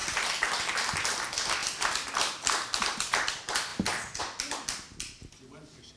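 Audience applauding, the claps thinning out and dying away about five seconds in.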